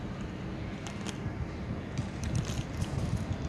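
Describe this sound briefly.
Scattered crinkles and crackles of a foil snack bag as a hooded crow pecks at it and tugs it across the paving, over a steady low rumble.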